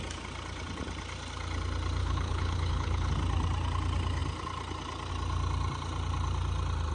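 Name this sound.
tractor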